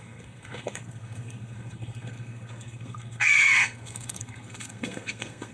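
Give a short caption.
House crows cawing.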